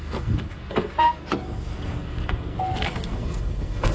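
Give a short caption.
A car.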